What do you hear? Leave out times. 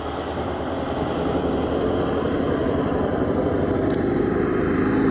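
A classic diesel cabover truck pulling a trailer drives past on the racetrack. Its engine is loudest as it passes close, and the pitch drops as it goes by. Further off, the engine note rises and falls a few times as it pulls away and fades.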